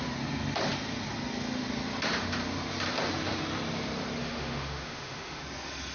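Metal-framed tile display panels knocking against each other as they are swung through on a display rack: three sharp knocks in the first half, the first two the loudest, over a steady low hum.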